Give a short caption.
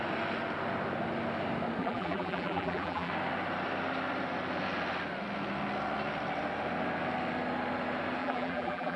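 Two Lamborghini tractor diesel engines, a Formula 115 pulling a Racing 165 that draws a seven-furrow plough, running steadily under ploughing load. The engine note wavers gently in pitch.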